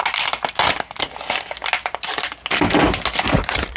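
Crinkly blind-bag wrapper of a Tsum Tsum keyring rustling and crackling in a series of quick crinkles as it is handled and opened. About three seconds in, dull bumps of the phone being handled.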